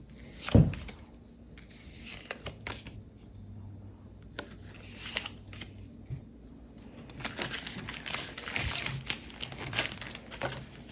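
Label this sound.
card pack wrapper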